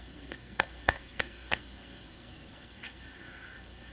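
Fingers tapping on an Orion XTR subwoofer's cone: about five light, sharp clicks within the first two seconds.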